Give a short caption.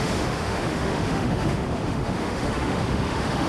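Steady wind rushing over the microphone of a camera mounted on the outside of a Porsche 944 as it drives along, with road noise beneath and no distinct engine note.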